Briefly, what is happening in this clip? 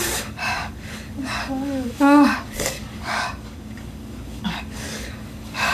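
A woman gasping and breathing hard through pursed lips, in about a dozen short, irregular puffs.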